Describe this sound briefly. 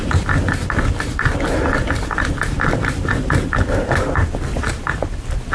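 Crosshead screw being turned by hand with a screwdriver into a pine plate.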